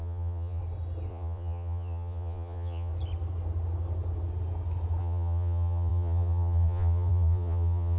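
Diesel engine of a yellow track-maintenance rail car (gang car) running as it slowly approaches: a steady low drone that grows a little louder about four and a half seconds in.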